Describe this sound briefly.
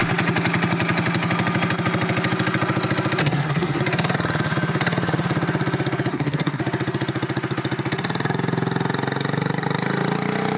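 TrailMaster MB200 mini bike's single-cylinder 196cc four-stroke engine running through an aftermarket Super Pipe header exhaust with a baffled muffler.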